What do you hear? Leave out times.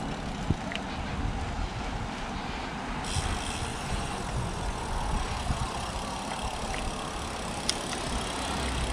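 Wind buffeting the microphone with a deep, uneven rumble while riding, mixed with road and vehicle traffic noise and a few light knocks.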